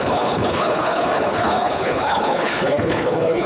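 Voices of coaches and spectators calling out in a large, echoing sports hall, with a thud about two and a half seconds in as a wrestler is taken down onto the mat.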